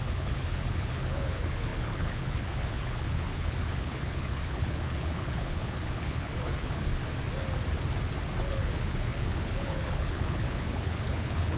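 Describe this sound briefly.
Steady heavy rain falling on surfaces, with a low rumble of thunder swelling underneath at times.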